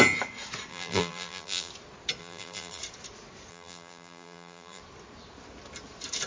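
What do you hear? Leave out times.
A power tool cutting.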